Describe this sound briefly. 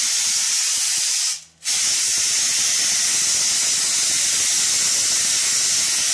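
Wet abrasive-blasting nozzle spraying at full pressure, fed from a 100-kilo blast pot 100 feet away.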